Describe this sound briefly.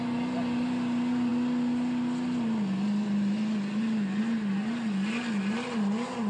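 Modified Chevy diesel pickup under full load pulling a sled: the engine revs up as it launches and holds a steady high pitch.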